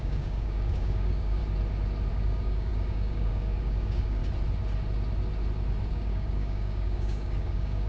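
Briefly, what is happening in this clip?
Scania OmniCity CN230UB single-deck bus running under way, heard from inside the passenger saloon: a steady low diesel engine and drivetrain rumble with road noise.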